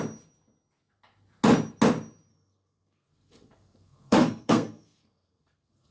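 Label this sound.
hammer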